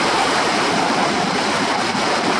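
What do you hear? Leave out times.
Wind rushing over the microphone of a camera on a moving Honda PCX 125 scooter: a steady rushing noise.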